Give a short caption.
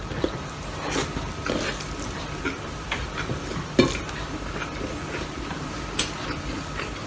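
A person eating rice by hand: faint chewing and soft scattered taps and clicks of fingers working rice on a plate.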